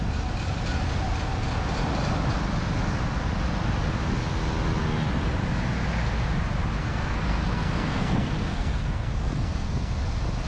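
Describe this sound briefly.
A vehicle on the move: a steady low rumble of engine and road noise that holds level throughout.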